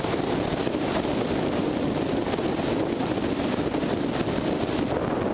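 Steady wind rush over a roof-mounted camera on a Dodge Charger R/T at highway speed, mixed with road noise; the hiss dulls somewhat near the end.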